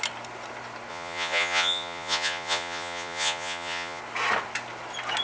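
Adjustable wrenches clicking and knocking against a thin aluminum flat bar as it is clamped and twisted into shape, a string of sharp clicks with a brief squeak, over a faint steady hum.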